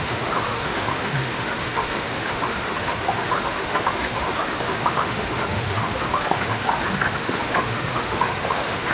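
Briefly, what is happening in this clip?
Steady rain falling, with many small sharp drip and splash ticks close by.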